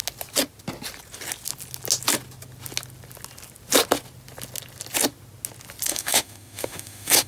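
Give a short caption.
Fingers poking, pressing and folding glossy slime, making irregular sticky clicks, pops and short crackly squelches.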